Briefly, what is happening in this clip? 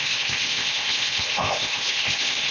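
Chopped tomatoes frying in oil in a cast-iron skillet, a steady sizzle as a metal spoon stirs them.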